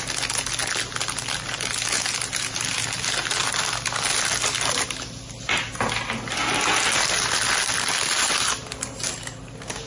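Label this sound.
plastic packaging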